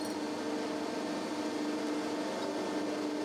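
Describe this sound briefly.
Steady hum of a hull-plate forming press's machinery.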